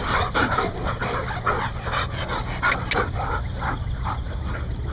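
Terriers panting in quick, irregular puffs as they run and play, with two sharp clicks close together about three seconds in.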